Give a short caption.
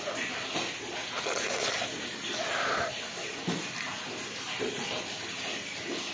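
Someone eating pasta with a metal spoon: faint eating and spoon sounds over a steady background hiss.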